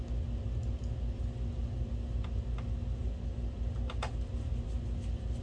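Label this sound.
screwdriver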